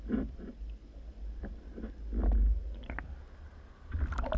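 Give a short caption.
Seawater sloshing and splashing around a surfboard as it is paddled through the surf, heard from a camera at the board's nose.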